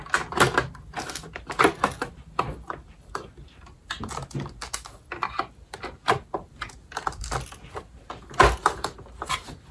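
Irregular plastic clicks and taps as the cover of a Shark Rotator vacuum's floor head is fitted and pressed into place, with one sharper knock about eight seconds in.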